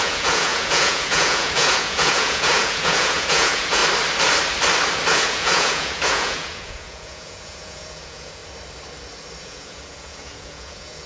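Steam locomotive C12 66 standing still and giving off rhythmic hissing puffs of steam, about two to three a second, which stop about six seconds in and leave a quieter steady hiss.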